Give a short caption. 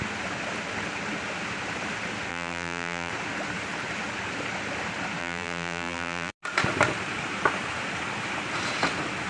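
A stream flowing steadily, with scattered sharp knocks and clicks of split bamboo poles being handled.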